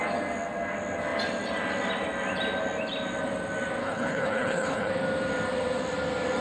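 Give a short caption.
A distant engine drone with tones that fall slowly and steadily in pitch throughout, as of a passing motor vehicle or aircraft. Short high chirps sound now and then over it.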